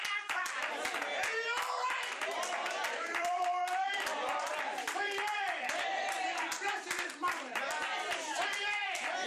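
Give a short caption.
Church congregation clapping their hands steadily, with many raised voices over the claps throughout.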